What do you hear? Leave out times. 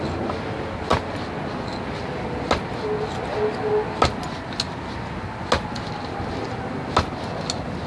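Benchmade Bushcrafter's S30V steel drop-point blade stabbed point-first into a block of hard wood, again and again.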